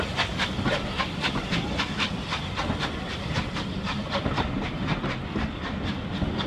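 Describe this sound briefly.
Steam-hauled train of passenger coaches rolling past at low speed, its wheels clicking rapidly and regularly over the rail joints.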